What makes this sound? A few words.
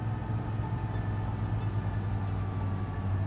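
ambient drone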